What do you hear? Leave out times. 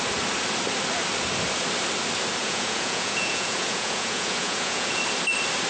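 Outdoor ambience: a steady rushing hiss that slowly grows louder.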